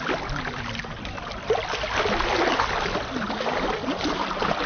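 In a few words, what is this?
sea waves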